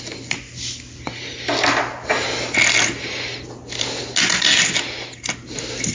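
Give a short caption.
A long steel Allen-head bolt with loose washers being handled: several light metallic clicks and clinks scattered through, with two short stretches of scraping and rubbing.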